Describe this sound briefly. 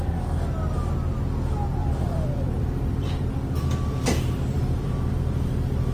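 Inside a 2009 Orion VII NG diesel-electric hybrid bus (Cummins ISB engine, BAE Systems HybriDrive): a steady low drone of the running drivetrain and air conditioning.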